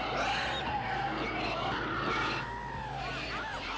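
Horror-film soundtrack: a loud, continuous screeching noise with wavering, gliding squeals, two short arching squeals near the end.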